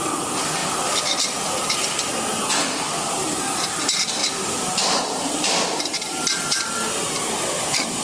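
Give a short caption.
Irregular metal clinks and knocks as a long steel wrench bar works the blade bolts inside the steel cutting chamber of a Pulian A400 crusher during blade replacement, over a steady hiss.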